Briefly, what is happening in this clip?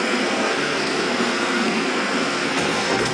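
Miyano ANC-35 CNC turning center running under power, its turret moving: a steady, loud mechanical whirring hum.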